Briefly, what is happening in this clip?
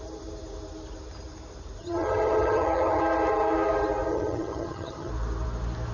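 Two blasts of a distant diesel locomotive horn.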